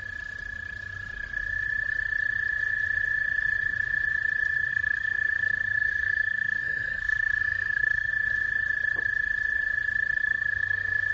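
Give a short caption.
Frogs calling in a continuous chorus that merges into one steady high-pitched drone.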